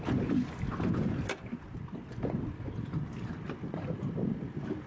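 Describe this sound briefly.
Wind buffeting the microphone on an open boat, with water sloshing against the hull and a few sharp clicks and knocks scattered through.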